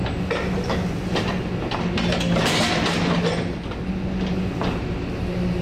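Excavator-mounted hydraulic breaker hammering continuously, a rapid clattering pounding over the steady drone of the excavator's engine.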